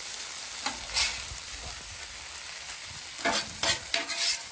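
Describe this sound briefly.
Corned beef hash sizzling on a hot flat-top griddle as a steel spatula scrapes under it and flips it. The steady sizzle is broken by several sharp scrapes and taps of the spatula on the griddle surface.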